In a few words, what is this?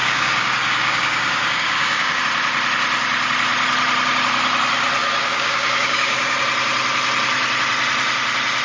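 diesel engine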